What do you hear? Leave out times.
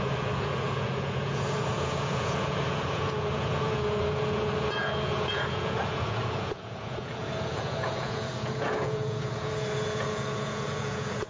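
Hydraulic excavator engine running steadily, with a whine that rises and falls as its clamp attachment grabs, lifts and sets packs of concrete dike blocks. Several sharp knocks of concrete against concrete or steel are heard along the way.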